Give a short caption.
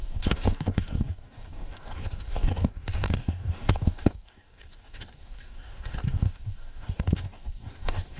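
Mountain bike ridden fast down a rough dirt-and-rock trail: tyres rumbling and the bike clattering over rocks and roots in a dense run of sharp knocks, with a steady low wind rumble on the microphone.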